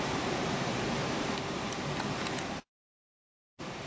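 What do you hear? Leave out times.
Steady rumbling noise of model trains running on a layout.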